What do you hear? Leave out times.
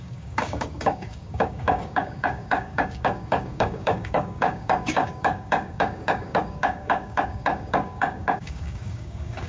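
Cleaver mincing meat on a wooden chopping block.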